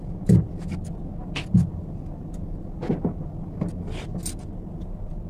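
Rolling pin rolling out puri dough on a round board, with a few sharp knocks and clicks, the loudest about half a second in.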